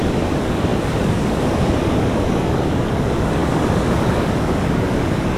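Steady rush of ocean surf washing on a beach, mixed with wind on the microphone.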